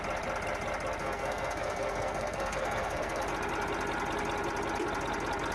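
Massey Ferguson 1035 DI tractor's three-cylinder diesel engine idling steadily with a rapid, even clatter, freshly started after standing unused for over a month. A single short tap is heard about four and a half seconds in.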